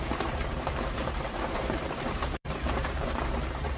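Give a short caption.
Rain pattering steadily on the clear plastic cover of a balcony railing succulent house: a dense, even spatter of drops that breaks off for an instant a few times.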